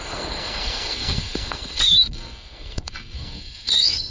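Fuses of two small single fireworks hissing, then the fireworks going off with a loud short shrieking whistle about two seconds in and a second shorter one near the end, with sharp cracks in between.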